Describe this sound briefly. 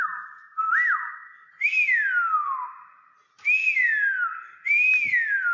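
Hill myna whistling.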